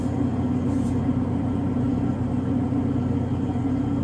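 Room tone: a steady low hum that holds at one level, with no other events.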